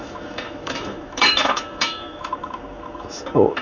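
Electrical cables being handled and pushed through a bundle of wiring: light rustling and scattered clicks, loudest about one and a half seconds in.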